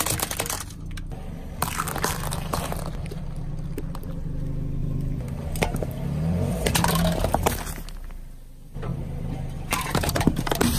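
A car tyre rolling slowly over small objects and crushing them: repeated sharp cracks and crunches, then aluminium soda cans crumpling under the wheel, over the low hum of the car's engine.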